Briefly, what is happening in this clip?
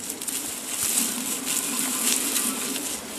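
Footsteps in rubber boots swishing and crackling through tall dry grass and scrub, with scattered small snaps of dry stems.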